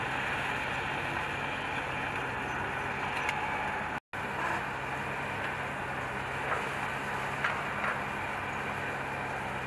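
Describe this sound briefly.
Heavy diesel earth-moving machinery running steadily under load.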